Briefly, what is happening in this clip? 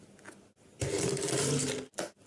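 Wet squishing, rubbing and tearing of raw meat and fish being squeezed and pulled apart by hand, in short irregular bursts.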